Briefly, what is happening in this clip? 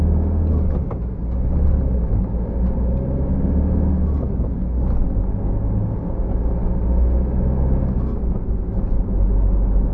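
Car engine and road rumble heard from inside the cabin as the car drives on a city street.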